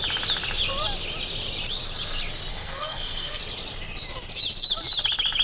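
Several songbirds chirping and whistling together. In the second half one bird gives a loud, rapid trill that is the loudest sound.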